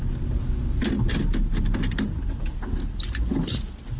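Low steady rumble of a stopped vehicle, with a quick run of clicks and rattles inside the cab from about a second in. The rumble drops away near the end.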